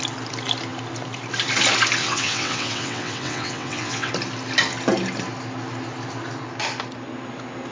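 Kitchen tap running into a stainless steel bowl while fruit is rinsed by hand under the stream, splashing loudest about one and a half seconds in, with a few sharp knocks around the middle. The running water stops near the end, leaving a steady low hum.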